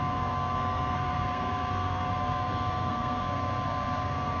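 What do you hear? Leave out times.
Rainman portable reverse-osmosis watermaker running, its electric motor and high-pressure pump giving a steady hum with two steady high tones over a low rumble. The pressure valve is slowly being turned to bring the unit up toward its working pressure of about 55 bar.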